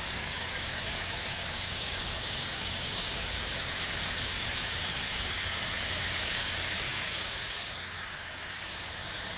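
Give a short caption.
Steady hiss of grain streaming from a Cornado grain spreader and raining onto the pile inside a filling grain bin.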